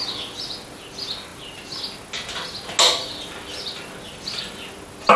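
Two sharp clicks of an air hose's quick coupler being handled and fitted to the compressor outlet, one about three seconds in and a louder one near the end. A bird chirps repeatedly in the background.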